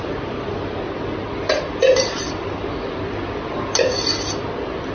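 A spoon knocking against a metal cooking pot as dollops of ghee are dropped onto the rice. There are a few sharp clinks: one at the start, two close together about two seconds in, and another about four seconds in.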